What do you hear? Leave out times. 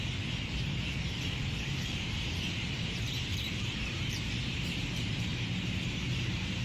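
Many birds chirping at once in a dense, steady chorus, over a steady low background rumble.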